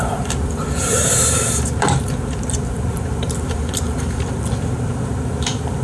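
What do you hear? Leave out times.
Close-up mouth sounds of eating.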